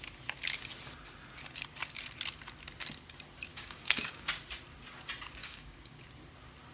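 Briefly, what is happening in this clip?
Metal keys jingling and clicking against a small lock as they are handled and tried in its keyway: irregular light metallic clicks and jingles.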